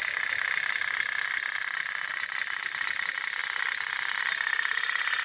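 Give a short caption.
Tin pop-pop (putt-putt) toy steam boat, heated by a small candle, running with a rapid, steady stream of sharp pops from its tiny steam engine.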